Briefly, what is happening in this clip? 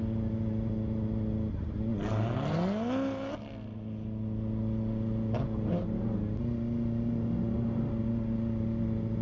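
Kawasaki Ninja ZX-4RR's 399 cc inline-four engine running at a steady, fairly high pitch while riding, with wind noise.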